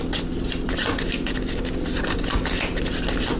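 A deck of tarot cards being shuffled by hand: a run of irregularly spaced sharp card clicks and flicks.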